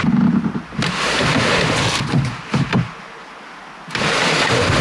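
Hand-work noise at a car dashboard: a screwdriver and hands handling the plastic radio unit and its surround, with several sharp plastic clicks between about one and three seconds in, a brief lull, then more handling noise.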